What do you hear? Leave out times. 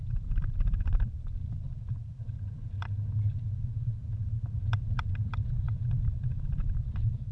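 Vehicle driving over a rough dirt forest road, heard from inside the cabin.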